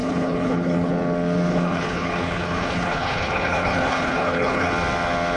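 Small outboard motor on an inflatable dinghy running steadily under way, a constant engine drone with water rushing past the hull.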